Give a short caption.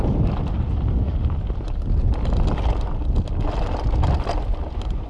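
Mountain bike riding down a dirt trail: tyres rolling over dirt and stones and the bike rattling over bumps, under a steady rumble of wind on the action camera's microphone.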